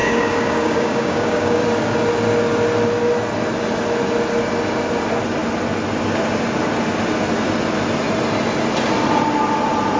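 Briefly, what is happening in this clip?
Union BFT 102 CNC horizontal boring machine running.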